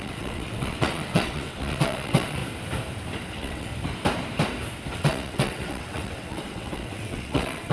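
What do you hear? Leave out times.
Kintetsu electric train running through the station, with a steady rumble and clusters of sharp wheel clacks as its wheelsets cross rail joints and points.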